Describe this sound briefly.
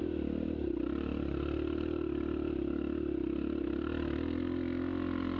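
Dirt bike engine running hard on the trail, its note rising and falling again and again as the rider works the throttle and gears, picked up close from a camera mounted on the bike.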